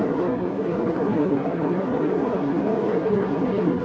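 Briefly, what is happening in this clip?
Boat engine running with a steady drone and hum.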